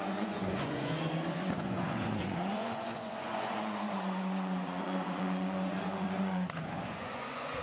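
Mitsubishi Lancer Evolution rally car's turbocharged four-cylinder engine revving hard through a sliding corner on a loose surface, its pitch climbing and then held high. About six and a half seconds in it cuts off abruptly and gives way to a quieter, more distant rally car engine.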